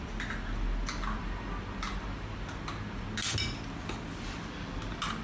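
Light clicks and taps of small plastic parts being handled over foam packaging, with a louder clatter about three and a half seconds in.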